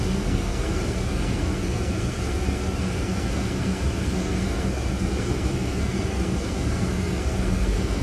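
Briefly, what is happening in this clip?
Ford Fiesta's engine and road noise heard from inside the cabin while moving slowly in traffic: a steady low rumble with a constant hum.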